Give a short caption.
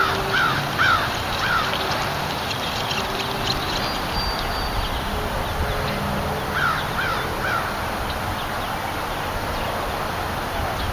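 A bird calling in two short series.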